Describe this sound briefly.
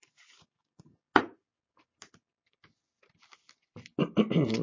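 Plastic-foil trading-card pack wrapper crinkling and tearing, with the light rustle of cards being handled.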